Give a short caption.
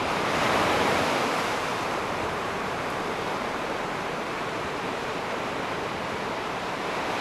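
Sea surf: a steady rush of waves washing onto the beach.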